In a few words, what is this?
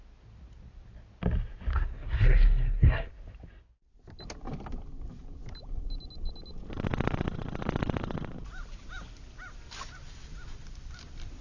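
trolling motor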